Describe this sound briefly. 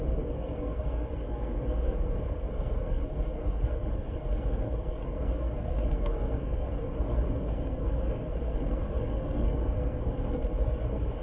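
Steady wind and road noise from a bicycle riding at speed, picked up by a Fly6 camera-light mounted on the bike: wind rushing over the microphone and tyre hum, strongest in the low end, with no distinct events.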